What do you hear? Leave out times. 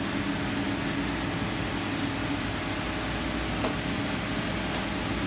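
Makino EDNC65-A16 sinker EDM machine running with a steady hum and whir from its pumps and power unit.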